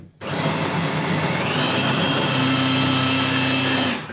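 Small electric food chopper running, blades grinding a stiff cheesecake-base mixture. It starts about half a second in and stops near the end, and its whine steps up in pitch partway through.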